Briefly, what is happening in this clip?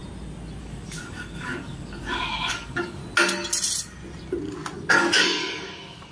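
Goats bleating several times, short wavering calls.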